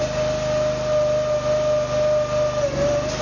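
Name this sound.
splitter engine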